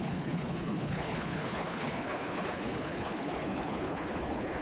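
Drag-racing cars at full power on the strip: a loud, continuous engine roar that grows brighter and harsher about a second in.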